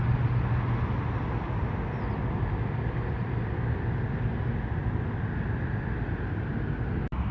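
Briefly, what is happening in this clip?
PZL M28 twin-turboprop of the Polish Air Force at take-off power, rolling and lifting off.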